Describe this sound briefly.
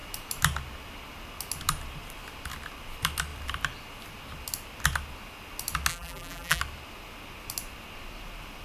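Computer keyboard keys pressed one at a time at irregular intervals, about a dozen sharp clicks each with a dull thump, as single shortcut keys (G, S, numeric keypad) are entered.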